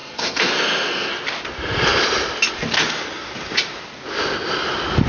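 Footsteps and scuffing on a path strewn with debris and leaves, with scattered sharp clicks and knocks from the handheld camera, and a low thump near the end.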